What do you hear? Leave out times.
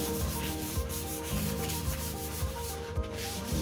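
Sandpaper rubbed by hand over a carved Chengal hardwood door panel, in quick, scratchy back-and-forth strokes.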